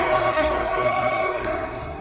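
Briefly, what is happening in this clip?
Diesel freight locomotive rumbling as it approaches.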